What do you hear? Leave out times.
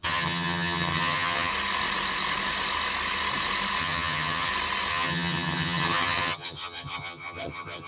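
A milling machine runs steadily while drilling through a metal rod held in its vise.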